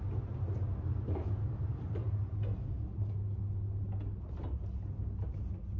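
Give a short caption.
Footsteps knocking irregularly on wooden stair treads while going down a steep passage, over a steady low hum.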